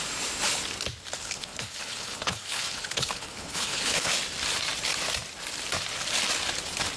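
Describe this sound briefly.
Short-handled hoe striking into a dry, leaf-covered dirt bank: repeated sharp chops, with dry leaves and loose soil rustling and scraping between the strikes.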